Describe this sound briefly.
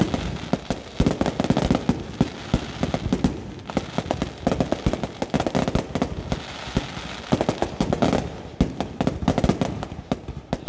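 Firecrackers going off in long, rapid strings of sharp pops.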